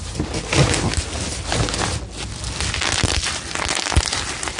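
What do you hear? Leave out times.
Black plastic wrap being pulled and torn off a cardboard box, rustling and crinkling in irregular bursts. Later a utility knife cuts along the box's seams, scraping through cardboard and tape.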